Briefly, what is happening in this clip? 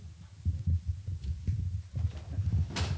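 Microphone handling noise as a microphone stand is adjusted: a couple of sharp clicks.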